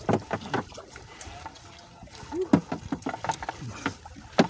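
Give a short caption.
Fishing net being hauled by hand into a wooden outrigger boat: water splashing and dripping off the mesh, with irregular knocks and taps as the net comes over the side against the hull.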